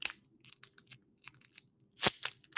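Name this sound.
card pack wrapper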